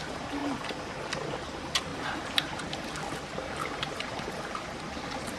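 Steady rush of flowing stream water, with a few short, sharp clicks from eating fried chicken wings by hand.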